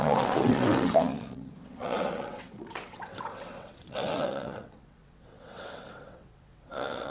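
A man gasping for air after holding his head under bathwater: one long, loud gasp, then several heavy panting breaths.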